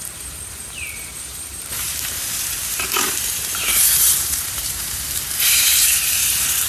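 Chicken pieces and eggs sizzling in a pan over a wood fire. The sizzle starts about one and a half seconds in and swells twice.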